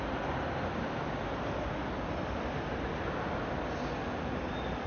Praha, hlavní nádraží, old station hall - old station hall, steps and ambience
the cafe has disappeared, no vienna waltz here anymore. only few people are using this entrance. steps of passers-by on a piece of wood on the floor, hall ambience.
(SD702, AT BP4025)